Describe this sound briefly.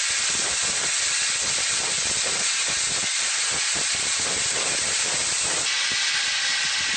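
NSWGR 36 class steam locomotive 3642 blowing off steam at its safety valves: a loud, steady hiss.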